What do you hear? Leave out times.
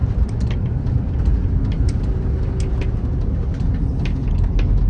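Bus-based camping-car driving along a country road, heard from inside the cab: a steady low rumble of engine and road, with scattered rattles.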